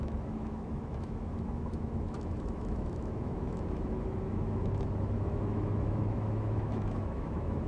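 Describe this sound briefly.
Honda Civic's engine and tyre roar heard from inside the cabin while driving, a steady low hum whose pitch climbs now and then as the car speeds up.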